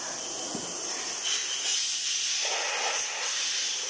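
A steady high hiss.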